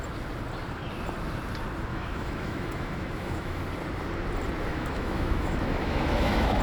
Ascolto il tuo cuore, città. I listen to your heart, city. Several chapters **SCROLL DOWN FOR ALL RECORDINGS** - It’s six o’clock with bells on Thursday in the time of COVID19 Soundwalk
"It’s six o’clock with bells on Thursday in the time of COVID19" Soundwalk
Chapter XXXVIII of Ascolto il tuo cuore, città. I listen to your heart, city
Thursday April 9th 2020. San Salvario district Turin, walking to Corso Vittorio Emanuele II and back, thirty days after emergency disposition due to the epidemic of COVID19.
Start at 5:46 p.m. end at 6:18 p.m. duration of recording 31'44''
The entire path is associated with a synchronized GPS track recorded in the (kmz, kml, gpx) files downloadable here: